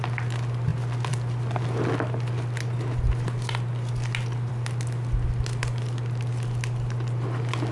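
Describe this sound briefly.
Hands crushing and crumbling reformed gym chalk blocks and discs in a tub of chalk chunks and powder: scattered small crunches and crackles.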